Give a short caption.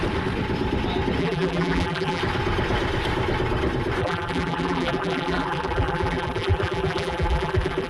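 Boat engine running steadily at an even speed, with a fast, regular throb.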